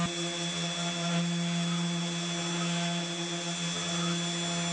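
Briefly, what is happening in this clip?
Spindle motor of a CNC 3018 Pro desktop mill running with a steady hum while its single-flute engraving bit cuts letters into pine.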